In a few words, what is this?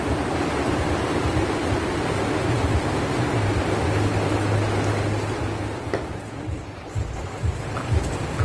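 sledgehammer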